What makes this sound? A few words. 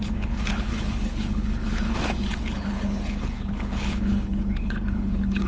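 unhooking mat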